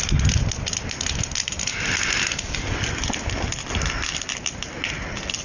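Campfire of piled branches burning hard, crackling steadily with many sharp pops and snaps.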